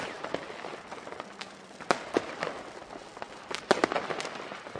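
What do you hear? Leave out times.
Consumer fireworks going off at New Year's midnight: many sharp bangs from firecrackers and rockets at irregular intervals.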